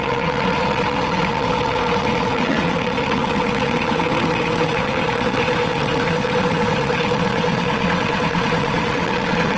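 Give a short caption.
Scat Trak 1500D turbo skid steer's diesel engine running at a steady speed.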